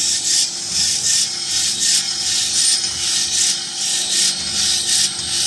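Air fryer parchment paper liner punching and forming machine running: a continuous rasping hiss that surges in repeated strokes over a faint steady hum.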